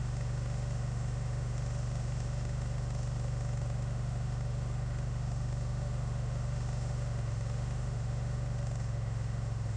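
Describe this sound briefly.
The Kohler 27 hp Command Pro V-twin engine of a Boxer 427 mini skid loader running steadily.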